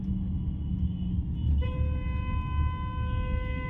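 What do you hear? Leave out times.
Low engine and road rumble from a moving bus, heard from inside the cabin.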